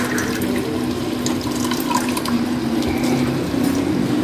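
Thick spinach-and-fenugreek curry bubbling in a clay pot, with scattered small pops and plops over a steady low hum.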